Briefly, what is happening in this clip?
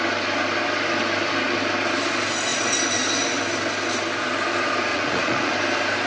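Electric band saw running with a steady motor hum while its blade cuts through whole fish into steaks.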